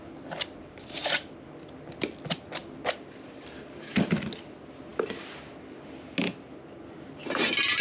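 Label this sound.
spray can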